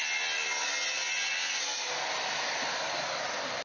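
Handheld angle grinder cutting through a steel bar: a steady, high-pitched grinding that stops suddenly just before the end.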